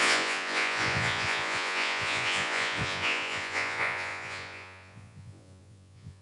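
Audience applauding, the clapping fading away over about five seconds.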